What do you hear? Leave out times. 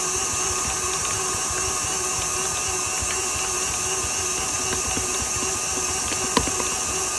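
KitchenAid Artisan stand mixer motor running steadily as its dough hook kneads bread dough.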